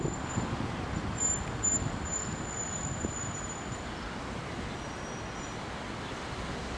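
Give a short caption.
Road traffic.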